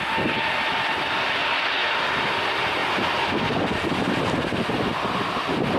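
Airbus A320neo's Pratt & Whitney PW1100G geared turbofan engines running as the jet rolls along the runway: a steady jet noise that swells a little about one and a half seconds in, with gusts of wind buffeting the microphone underneath.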